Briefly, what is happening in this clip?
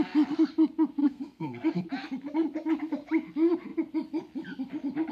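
Baby laughing in quick, repeated bursts as an adult sniffs playfully at it.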